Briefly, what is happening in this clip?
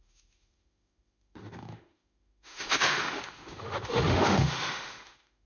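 Slime-filled rubber balloons being handled, snipped open with scissors and squeezed out over slime in a glass tray.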